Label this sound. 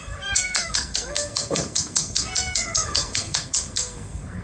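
cat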